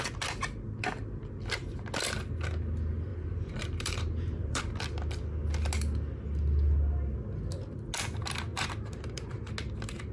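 Irregular sharp clicks and taps of hard plastic toy parts being handled and snapped together, as building-block pieces come off and are pressed onto the studs of a toy Thomas the Tank Engine, with a quick cluster of clicks near the end.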